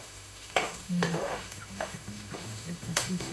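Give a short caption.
Metal spoon stirring scrambled egg and bell pepper in a frying pan, with a few sharp clicks where the spoon strikes the pan, over a steady sizzle of frying.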